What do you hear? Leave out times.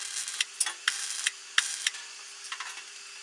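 Arc welding of thin mild-steel sheet onto a steel frame.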